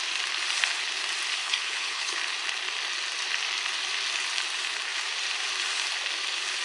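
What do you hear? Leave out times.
Meat and cherry tomatoes sizzling in a frying pan on a gas camping stove.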